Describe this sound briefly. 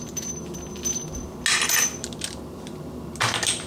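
Radio gear and parts being set down one after another on a steel machine table: a series of separate clinks, knocks and rattles of hard objects against the metal top, some with a brief metallic ring.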